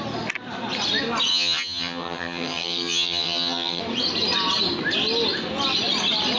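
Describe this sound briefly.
Many caged songbirds singing at once, a dense overlapping mix of quick chirps and whistled notes, over the chatter of a crowd.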